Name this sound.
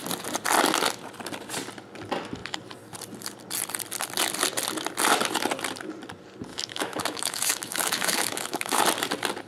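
foil wrapper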